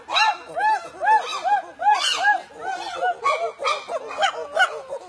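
Young chimpanzees giving a rapid, even series of short hooting calls, each rising and falling in pitch, about two and a half a second. After about three seconds the calls turn ragged and several voices overlap.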